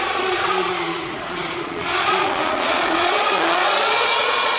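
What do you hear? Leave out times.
Race car engine driven hard up a hillclimb course, its revs climbing and dropping again and again through gear changes and corners.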